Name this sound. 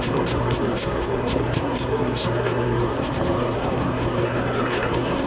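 brush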